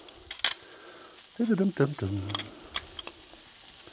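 Meatballs frying gently in oil in a frying pan, a steady quiet sizzle, with a few sharp clicks of metal kitchen utensils.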